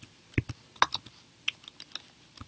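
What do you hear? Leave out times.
Computer keyboard typing.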